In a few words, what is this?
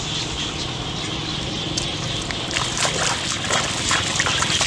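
water splashing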